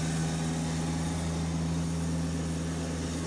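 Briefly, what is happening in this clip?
Kubota BX1870 compact tractor's three-cylinder diesel engine running steadily as it plows snow, with small swells and dips in speed.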